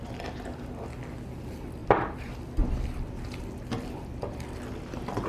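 A spoon stirring sugar into thick rice batter in a glass bowl, with a soft scraping sound and a few sharper clinks against the bowl, the loudest about two seconds in.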